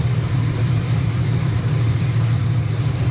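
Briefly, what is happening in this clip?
Chevy 383 stroker small-block V8 with MSD Atomic fuel injection running on an engine dyno.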